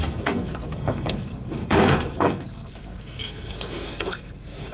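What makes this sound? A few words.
dishes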